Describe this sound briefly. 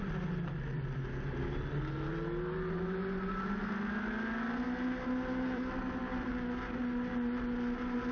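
Racing sport motorcycle engine at race pace, recorded from its own onboard camera, with wind noise.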